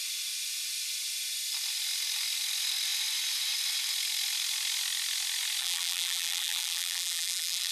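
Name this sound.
lathe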